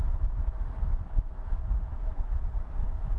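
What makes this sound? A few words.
car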